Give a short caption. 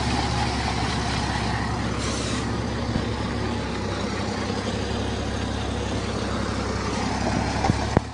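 Heavy logging truck's diesel engine and machinery.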